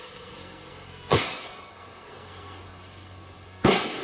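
Two sharp bangs about two and a half seconds apart, each with a short echoing tail. The first is the lift charge of an Excalibur consumer artillery shell firing from a drone-mounted mortar tube, and the second, slightly louder, is the shell bursting high overhead.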